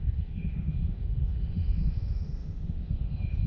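Low, unsteady outdoor rumble on the microphone, with birds singing a few short whistled notes over it.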